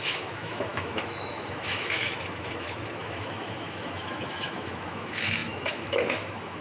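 Gas stove burner hissing steadily under a steel pot of milk being heated, with a few short clicks and knocks, the loudest near the end.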